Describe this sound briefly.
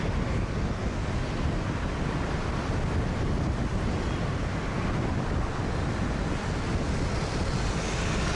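Steady road and traffic noise with wind rushing over the microphone while riding in a moving vehicle.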